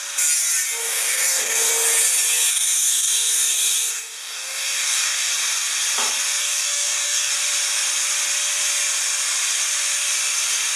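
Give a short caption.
Angle grinder cutting into a lorry exhaust silencer: a steady motor whine with the hiss of the disc on the metal. The pitch sags and climbs back as the disc is loaded and eased off.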